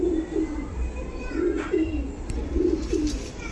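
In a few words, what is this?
pigeon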